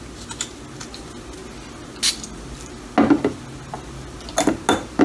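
A perfume atomizer gives a short hiss onto a paper test strip about two seconds in, then the glass bottle is set down on the table with a sharp knock, the loudest sound. A few lighter clicks and rustles of the paper strips follow near the end.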